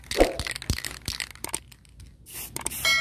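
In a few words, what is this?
spray paint can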